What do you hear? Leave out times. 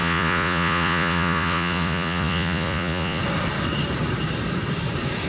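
Lockheed F-117 Nighthawk taxiing past on its two General Electric F404 turbofan engines.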